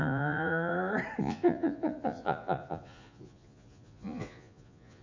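Staffordshire Bull Terrier puppy vocalising while having her belly rubbed: a long moaning whine that slides down in pitch and then holds, breaking into a pulsing grumble of about five pulses a second. These are the contented rumbling noises of a relaxed dog being massaged.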